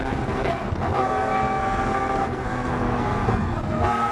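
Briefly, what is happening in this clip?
Datsun 240Z race car's straight-six engine heard from inside the cabin, working through a corner.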